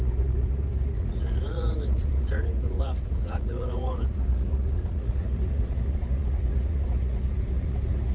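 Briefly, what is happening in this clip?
Steady low rumble of a running combine harvester heard from inside its cab, with a steady hum over it.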